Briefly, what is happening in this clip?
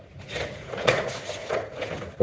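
Loose sheets of paper being shuffled and leafed through by hand, in repeated rustling bursts with short pauses between.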